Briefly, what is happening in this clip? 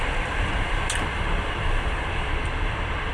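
Moving passenger train heard from inside the carriage: a steady rumble and rush of wheels on rails.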